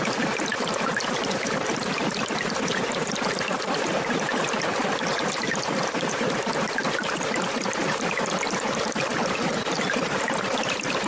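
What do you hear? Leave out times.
Shower running: a steady spray of water with small splashes and drips scattered through it.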